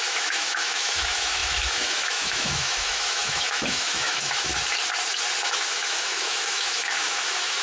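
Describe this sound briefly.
Plantain strips deep-frying in hot oil in a pot: a faint, steady sizzle with many small scattered pops and crackles.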